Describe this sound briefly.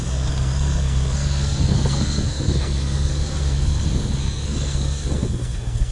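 Mitsubishi L200 pickup's engine pulling hard under load as it climbs a steep, loose slope.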